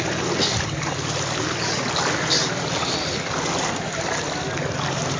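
Floodwater sloshing and rushing steadily, with a few small splashes, as someone wades through it knee-deep.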